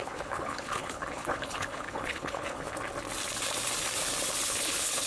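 Braised pork leg and bamboo shoots simmering in a pot: bubbling with many small pops and crackles. A louder, steady hiss comes in a little past halfway.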